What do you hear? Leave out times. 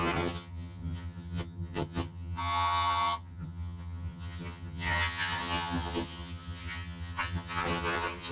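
Hand digging in a pit: a small digging tool knocks and scrapes in earth.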